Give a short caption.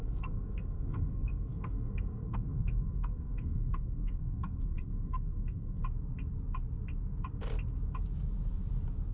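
Cabin sound of the Haval H6-GT's 2.0-litre turbo four-cylinder driving at low speed: a steady low engine and road rumble.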